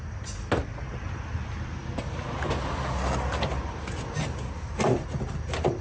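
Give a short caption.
Irregular clicks, knocks and rattles of hard plastic and metal as a power liftgate latch actuator is worked loose from inside the liftgate by hand.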